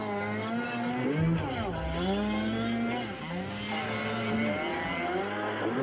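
Kawasaki stand-up jet ski's two-stroke engine revving, its pitch rising and falling several times as the rider throttles on and off through turns.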